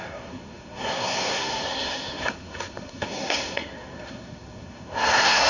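A woman breathing hard with effort, sighing and panting in a few long breaths: one about a second in, and the loudest near the end. A few soft clicks come in between.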